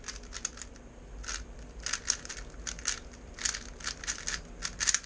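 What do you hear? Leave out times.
A 3x3 speed cube being turned fast by hand: its plastic layers click in quick, dense flurries.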